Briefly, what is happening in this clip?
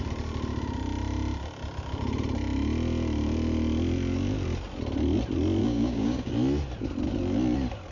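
Enduro motorcycle engine heard from on the bike, revving up and dropping back again and again as the throttle is worked on a rough climb.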